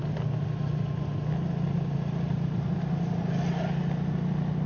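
Steady low drone of a vehicle's engine with road noise, heard from inside the cabin while driving.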